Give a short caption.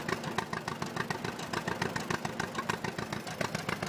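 Vintage two-cylinder John Deere tractor engine running at idle, a rapid steady chug of firing pulses.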